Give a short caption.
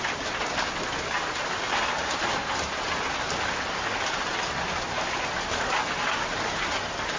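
Steady rain falling: an even hiss dotted with many sharp ticks of individual drops striking close by.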